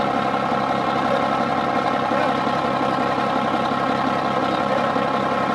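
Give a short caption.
Handheld flame torch burning steadily against a semi truck's frozen air brakes, heard over the even, steady hum of an idling engine.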